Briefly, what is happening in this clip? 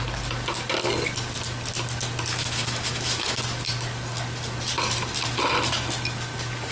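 Small metal parts of a Cold Steel Recon 1 folding knife (blade, liner, screws and bushings) clicking and tapping against each other and a plate as the knife is taken apart by hand, in irregular small taps, with a faint steady hum underneath.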